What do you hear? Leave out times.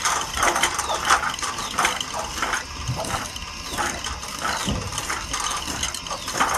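Homemade pump drill being pumped by its wooden crossbar, the spindle spinning back and forth as the bit drills into a rusty metal sheet.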